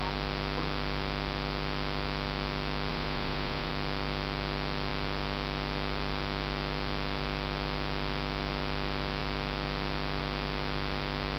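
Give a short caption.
Steady, faint electrical hum with a light hiss under it, and no other sound.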